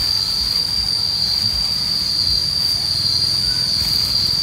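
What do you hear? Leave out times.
Insects trilling in one steady high note throughout, over a low rumble, with a few faint clicks.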